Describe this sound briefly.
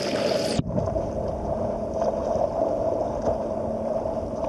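Sea water sloshing and splashing around a camera held at the surface as swimmers in wetsuits swim front crawl alongside, their arm strokes splashing; the sound is muffled, and the treble drops out abruptly at a couple of points.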